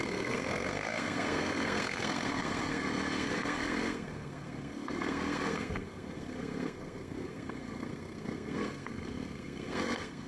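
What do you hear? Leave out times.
Motorcycle engine on a rough trail, its pitch rising and falling as it revs, with clattering and scraping from the bike over uneven ground.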